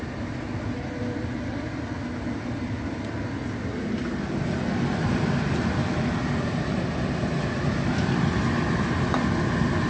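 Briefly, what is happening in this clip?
A steady low rumbling hum.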